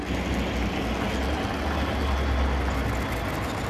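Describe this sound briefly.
Model train of a New York Central J1e Hudson steam locomotive and passenger cars running past on the layout track.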